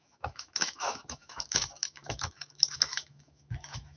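Gloved hands opening and handling a cardboard trading-card box and its packaging: a quick, irregular run of crinkles, scrapes and taps.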